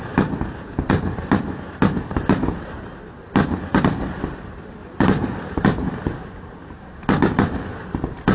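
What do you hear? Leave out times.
Fireworks display.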